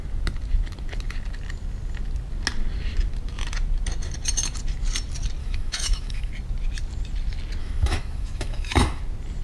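Steel clutch plates and friction discs of a plated limited-slip differential clinking and scraping against each other and the case as they are picked out of the clutch pack, with one sharper metallic click near the end.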